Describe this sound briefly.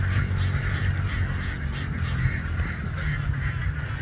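A large flock of domestic ducks calling all at once, a continuous din of overlapping quacks.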